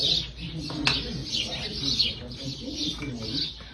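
Birds chirping in the background: short, high, falling notes repeated about twice a second. A single sharp click sounds about a second in.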